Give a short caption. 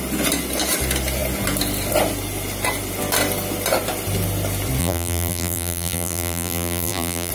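Litti dough balls sizzling in a pressure cooker while a steel ladle turns them over, with repeated short clinks and scrapes of the ladle against the cooker's metal side and base.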